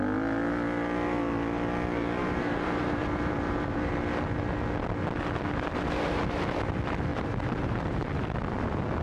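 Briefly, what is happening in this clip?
Can-Am Renegade 850 XXC quad's Rotax V-twin running through a Yoshimura aftermarket exhaust under way.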